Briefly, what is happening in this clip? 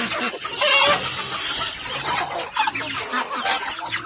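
A mixed backyard flock of chickens clucking, with calls coming irregularly, on and off.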